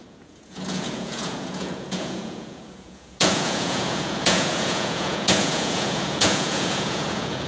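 Hammer blows on the steel wedges and fit-up dogs of a large welded steel tank shell, four loud strikes about a second apart starting about three seconds in, each leaving the steel shell ringing. Before them comes a rougher, steady noise lasting about two seconds.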